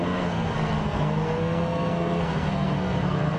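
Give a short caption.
Snowmobile engine running at steady cruising speed along the trail.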